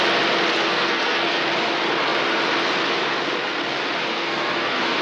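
Ford 7710 diesel tractor running steadily under load while ploughing, a continuous drone; its note shifts slightly lower near the end.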